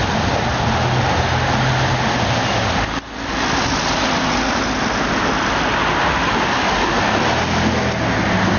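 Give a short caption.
Outdoor street ambience: steady traffic noise and wind, with a low rumble that swells now and then.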